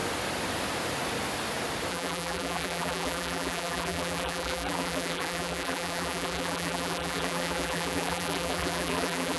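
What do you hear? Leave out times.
Heavy rain downpour: a steady, dense hiss of rain falling, with no let-up.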